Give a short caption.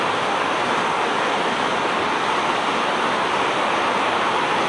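Rushing water of a mountain river or stream, a steady, even rush with no break.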